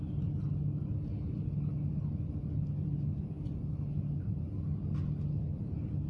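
Steady low mechanical rumble with a constant hum, like an idling engine, with a few faint clicks.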